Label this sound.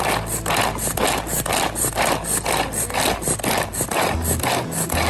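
food chopper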